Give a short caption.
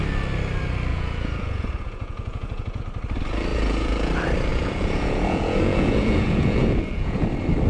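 Honda CRF300L's single-cylinder engine pulling the bike along a dirt trail, its pitch rising and falling with the throttle and the bike ridden below full throttle.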